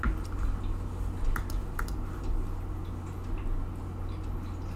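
Three sharp clicks of a computer mouse over a low steady hum.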